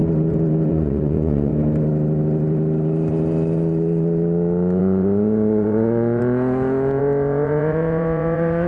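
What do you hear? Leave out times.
Yamaha MT-09's inline three-cylinder engine running through a Yoshimura R55 slip-on exhaust while riding.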